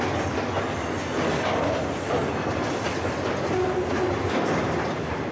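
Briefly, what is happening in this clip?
Loaded freight tank wagons rolling past on the rails, with irregular clanks and knocks from the wheels and couplings.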